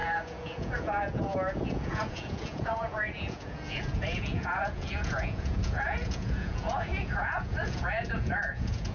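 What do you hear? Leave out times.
Indistinct talking over the low rumble of a moving open-top tour vehicle, with wind on the microphone.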